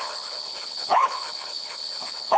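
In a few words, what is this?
dog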